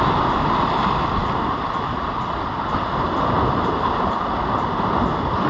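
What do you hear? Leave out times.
Steady rushing noise of wind on the microphone and sea water, with an irregular low rumble and no distinct events.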